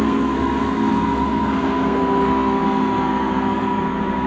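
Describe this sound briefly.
Boat motor running as a steady hum with several held tones.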